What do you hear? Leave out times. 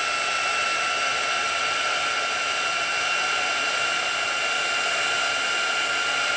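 Embossing heat tool running steadily: a fan blowing with a steady high motor whine, heating embossing powder on a stamped image to melt it.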